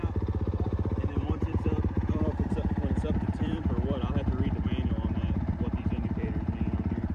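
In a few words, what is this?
dirt bike engine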